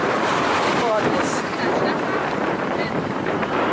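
Wind rushing over the microphone of a camera carried on a moving bicycle, a steady loud noise, with a faint voice about a second in.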